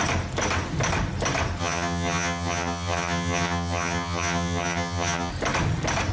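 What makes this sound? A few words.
punch press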